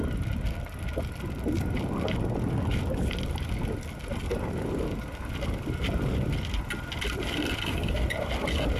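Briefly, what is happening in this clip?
Wind buffeting the microphone during a bicycle ride, with scattered light clicks and rattles from the bike.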